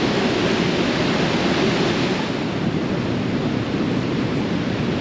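Manavgat Waterfall's low, wide falls and the whitewater rapids below them rushing steadily.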